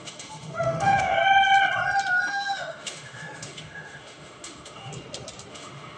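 A rooster crows once, about half a second in, a call of about two seconds. Throughout, the pile of burning straw crackles with scattered pops.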